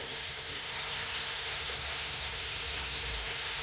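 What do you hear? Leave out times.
Compressed air hissing steadily from a tyre-shop air hose into the valve of a Tarmak size 7 rubber basketball as it is inflated.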